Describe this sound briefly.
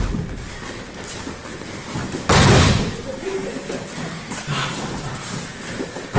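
Judoka being thrown and breakfalling onto the tatami mats.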